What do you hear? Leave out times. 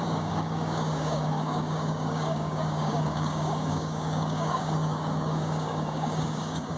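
Boat engine running steadily at speed, under the rush of the churning wake and spray behind the stern.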